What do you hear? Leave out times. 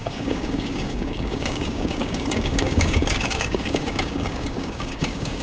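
Old 26-inch Specialized hardtail mountain bike ridden over rough, leaf-covered singletrack: the chain slaps against the frame and loose parts rattle, with frequent sharp clacks over the steady noise of the tyres rolling through dry fallen leaves.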